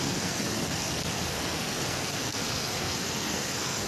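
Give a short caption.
Heavy rain pouring steadily onto clay-tiled roofs and trees, an even hiss with scattered drop ticks.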